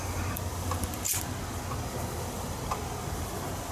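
A pocket lighter struck once about a second in, a short sharp scrape-click, followed by only a few faint handling ticks.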